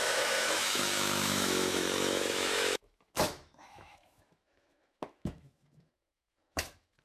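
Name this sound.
reciprocating saw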